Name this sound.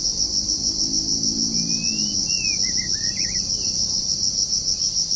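insects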